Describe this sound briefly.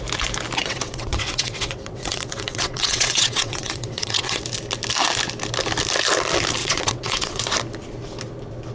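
Foil wrapper of a 2021 Donruss baseball card pack crinkling and tearing as it is ripped open by hand.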